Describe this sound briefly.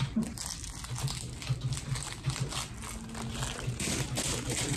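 Paper exam-table liner crinkling and rustling as a baby shifts on it.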